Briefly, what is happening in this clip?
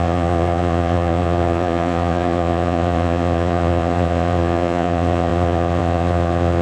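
Gehl Avantage mini loader with a trencher attachment running steadily.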